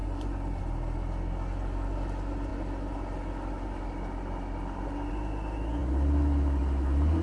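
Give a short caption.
Modified Jeep Wrangler's engine labouring at low revs while crawling through a deep mud rut.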